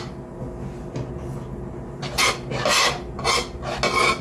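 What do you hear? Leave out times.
Chef's knife knocking and scraping on a plastic cutting board as garlic is minced and an onion is trimmed and cut: irregular sharp knocks, some in quick runs of several strokes.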